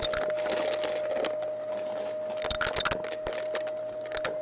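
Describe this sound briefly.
Shark upright vacuum running with a steady whine while sucking up coins from a shag rug.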